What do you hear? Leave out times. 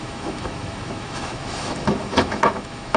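Small plastic gashapon Gundam figure handled and posed on a hard plastic mat: quiet fiddling.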